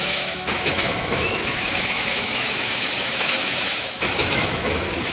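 Chain link fence weaving machine running: a steady mechanical noise with a strong hiss-like upper band. It dips briefly twice.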